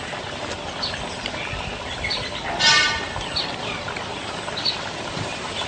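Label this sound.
birds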